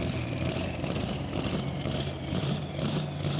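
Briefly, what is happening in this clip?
Super/pro stock pulling tractor's diesel engine running hard under load.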